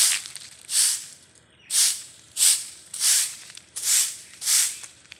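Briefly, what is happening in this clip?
Broom sweeping rough asphalt pavement.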